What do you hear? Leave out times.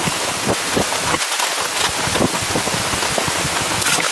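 Splitboard skinning through snow: a steady hiss with irregular crunches and clicks from the skins and bindings.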